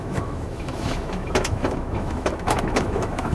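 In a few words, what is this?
truck engine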